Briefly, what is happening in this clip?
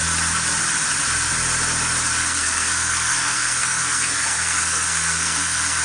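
Faucet water running into a utility sink and splashing over a front-loading washer's drain pump filter as it is scrubbed clean with a toothbrush.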